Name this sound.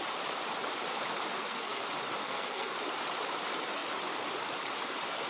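stream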